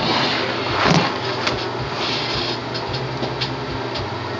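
Handling noise from a plastic laptop being moved and set down on a desk: scraping and rustling with a series of light plastic clicks and knocks, the loudest about a second in.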